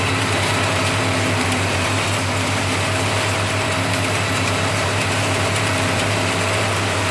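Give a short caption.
Tractor engine running steadily under load while driving a Papec one-row forage chopper cutting standing corn, the chopper's cutterhead and blower running with it.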